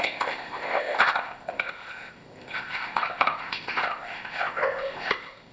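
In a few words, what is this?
dog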